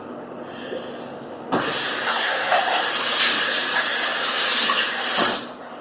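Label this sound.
water tap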